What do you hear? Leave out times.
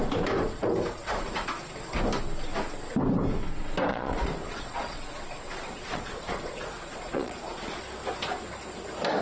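Wooden doors and planks being handled and set down: irregular knocks and clunks of wood on wood, with denser clattering stretches.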